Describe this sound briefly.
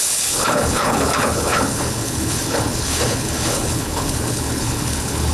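Risotto sizzling and bubbling in a nonstick frying pan while it is stirred with a wooden spatula. The spatula scrapes and knocks against the pan now and then, over a steady hiss of frying.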